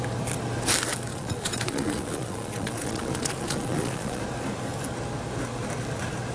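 Steady low hum with a scatter of light clicks and a short rustle about half a second in, then only the hum.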